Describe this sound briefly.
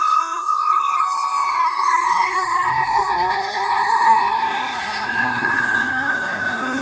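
Fire truck (tower ladder) siren winding up and slowly coasting down in pitch, over and over, under the truck's engine.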